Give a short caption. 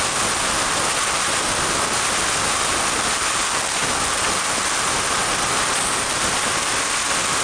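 Steady hiss of a battery-powered RC car running on an asphalt trail: tyre and wind noise picked up by a camera riding on the car, with a faint steady whine under it.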